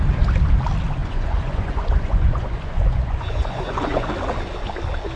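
Fast river water rushing and gurgling steadily around the wader, with a heavy low rumble underneath.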